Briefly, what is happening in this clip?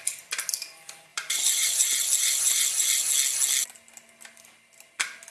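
Small metal spinning tops clattering and rattling on a hard surface.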